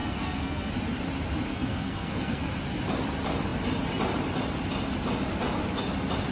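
Camless CNC spring forming machine running in production, coiling small springs from 0.3 mm wire: a steady mechanical hum, with light clicking from about halfway through.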